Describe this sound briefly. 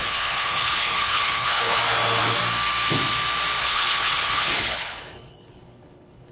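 GANNOMAT DB21 multi-spindle dowel boring machine running a boring cycle.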